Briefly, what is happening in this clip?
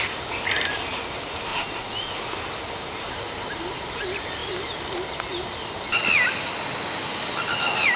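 Forest ambience: insects trilling steadily in rapid, even pulses over a high steady buzz, with birds giving short chirps now and then.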